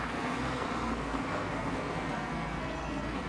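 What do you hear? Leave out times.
Steady road traffic noise.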